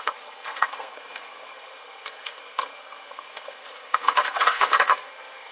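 Small clicks and taps of a paintbrush and hands working against a hard clay mask, with a quick run of louder taps about three and a half seconds in.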